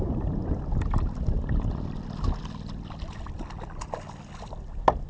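Wind rushing over the microphone and water sloshing around a kayak, with a quick run of sharp clicks near the end.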